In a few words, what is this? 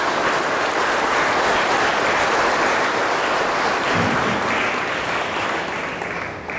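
applause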